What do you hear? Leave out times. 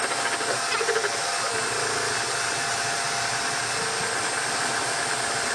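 Elegoo FDM 3D printer running a print: a steady whir from its fans, with short, faint tones that come and go as the stepper motors move the print head.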